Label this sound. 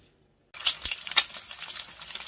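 tap water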